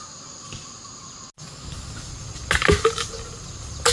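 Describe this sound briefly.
Scattered sharp clicks and knocks.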